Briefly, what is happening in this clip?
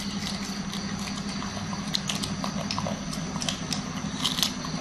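Monkeys biting and chewing raw green beans: faint, irregular crisp crunches and snaps over a steady low hum.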